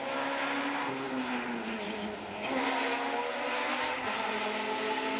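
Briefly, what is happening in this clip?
Peugeot 207 S2000 rally car's naturally aspirated 2.0-litre straight-four driven hard on several passes.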